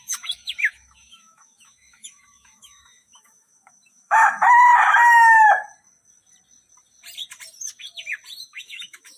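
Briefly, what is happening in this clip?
Caged cucak mini songbird twittering in quick, high chirps.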